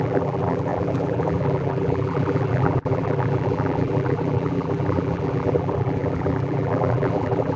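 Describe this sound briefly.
ATV engine running steadily under way, with wind and road noise rushing over the microphone.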